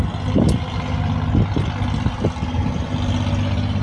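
Fishing boat's engine idling steadily, a low even hum, with a few short knocks over it.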